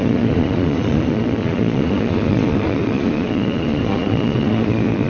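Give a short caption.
Riding inside a moving New York City subway car: the steady rumble and rattle of the train running on the track, with a faint high whine that steps up and down in pitch a few times.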